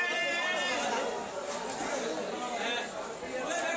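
Several voices talking over one another: busy background chatter, with one voice raised high and drawn out in the first second.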